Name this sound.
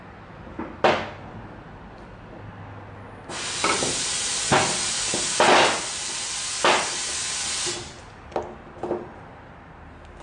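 air jet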